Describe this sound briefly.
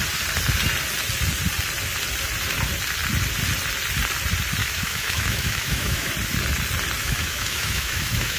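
Fish and green vegetable stems cooking in a stainless steel pot, sizzling steadily, with occasional clinks and scrapes of a metal spatula against the pot.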